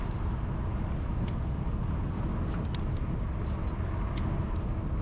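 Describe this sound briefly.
Steady street noise heard from a moving bicycle: a low rumble of wind and tyres.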